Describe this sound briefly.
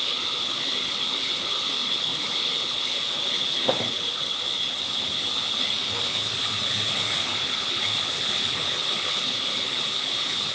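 Vertical band saw running and cutting through a log: a steady high-pitched whine over a constant hiss.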